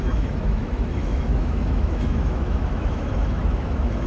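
Hong Kong double-decker tram running along its rails, heard from on board: a steady low running noise with no distinct knocks or tones.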